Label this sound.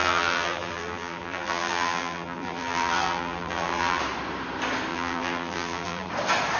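putty knife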